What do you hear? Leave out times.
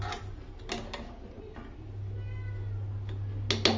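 A metal ladle knocks and scrapes against the inside of an aluminium pressure cooker as cooked biryani rice is stirred: a few sharp clinks.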